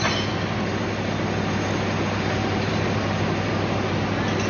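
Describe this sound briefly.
KAI CC 206 diesel-electric locomotive idling with a steady low drone.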